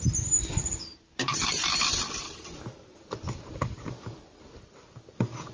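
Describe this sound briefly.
Fingers handling and pulling at a washing machine's rubber door seal: scattered light taps, rubbing and scraping.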